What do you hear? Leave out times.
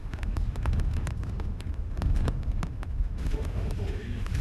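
Wind rumbling on the microphone over the chatter of a group of people talking as they walk.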